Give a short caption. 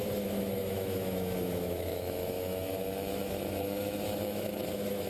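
Racing kart engine heard from onboard at race pace.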